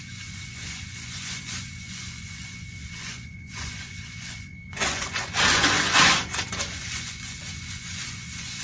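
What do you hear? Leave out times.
Shredded Easter grass rustling and crinkling as handfuls are pulled apart and stuffed into a plastic basket.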